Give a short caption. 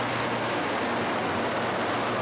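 Kohler 125RZG natural gas generator set, its GM 8.1-litre V8 engine running steadily with a constant hum.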